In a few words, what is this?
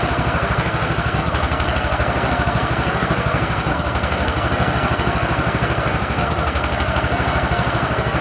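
engine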